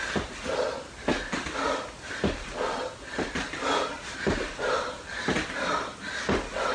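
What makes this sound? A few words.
breathing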